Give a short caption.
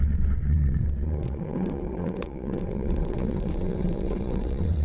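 Wind and road noise on a bicycle-mounted action camera during a road ride, a steady rushing rumble with scattered small ticks and rattles from the bike.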